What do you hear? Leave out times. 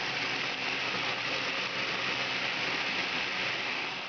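A few light clicks.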